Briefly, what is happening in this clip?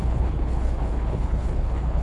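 Bus on the move: a steady low engine rumble with road noise.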